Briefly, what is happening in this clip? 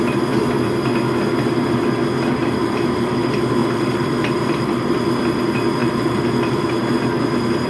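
Logan metal lathe running steadily under power, with several steady tones, while a center drill in the tailstock is fed into the spinning workpiece.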